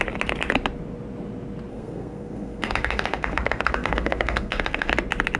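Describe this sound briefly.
Steady fast typing on a GMMK Pro with a polycarbonate plate and foam mod, lubed Cherry MX Black linear switches and thick PBT NP-profile keycaps: a dense clatter of keystrokes.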